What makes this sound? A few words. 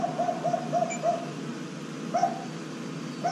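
dog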